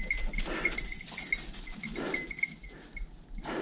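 Heavy, breathy exhalations about every one and a half seconds from a tired person walking uphill, with footsteps crunching through dry leaf litter.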